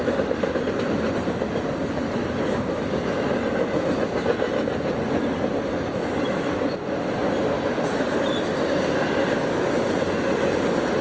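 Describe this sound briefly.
Double-stack intermodal freight train's container well cars rolling steadily past, a continuous rumble and clatter of steel wheels on the rails.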